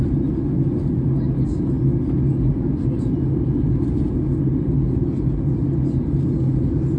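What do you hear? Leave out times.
Steady low cabin rumble of a Boeing 737-800 airliner in flight, engines and airflow heard from inside the cabin at a window seat.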